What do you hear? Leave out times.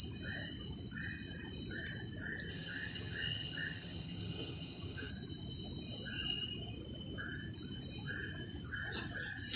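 Steady, high-pitched night chorus of crickets and other insects.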